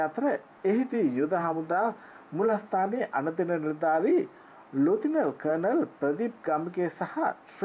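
A voice narrating in Sinhala, with two short pauses, over a steady high-pitched whine.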